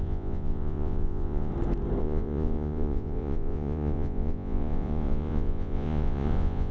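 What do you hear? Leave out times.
McLaren 12C's twin-turbo V8 running hard at track speed, heard from inside the cabin over a heavy, steady rumble of road and tyre noise.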